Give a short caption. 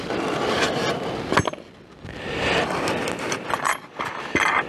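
Hand-handling noises: irregular small clicks and scrapes of screws and washers being picked out and sorted, with short rustles and scraping from a plastic bag and polystyrene foam panels. No power tool runs.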